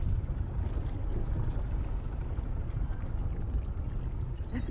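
Small fishing boat's engine running, a steady low rumble, with a few faint high gull calls over it.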